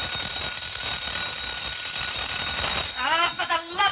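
An old candlestick telephone's bell ringing steadily for about three seconds, followed by a short burst of voice near the end.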